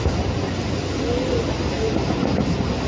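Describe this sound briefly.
Fireworks display heard from a distance: a continuous rolling rumble of shell bursts.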